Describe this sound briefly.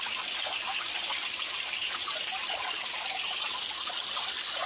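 Water from a small stream trickling over rocks, a steady even sound.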